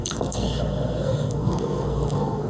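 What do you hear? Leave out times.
Close-up eating sounds: chewing and biting of rice and chicken curry eaten by hand, with many short sharp mouth clicks throughout, and fingers gathering rice on a metal plate.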